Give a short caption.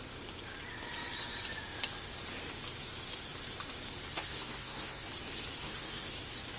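Insect chorus: a steady, unbroken high-pitched chirring.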